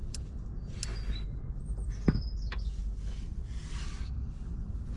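Rubbing and scraping noise on the microphone as the camera is handled, over a steady low rumble, with scattered clicks and a short squeak that drops steeply in pitch about two seconds in.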